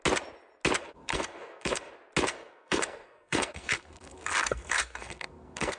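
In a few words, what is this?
rifle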